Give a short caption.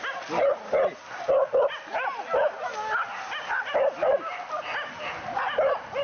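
A pack of leashed hunting dogs barking, yelping and whining together without a break, loud and continuous, many dogs overlapping at once; the sound of excited dogs straining at their leashes.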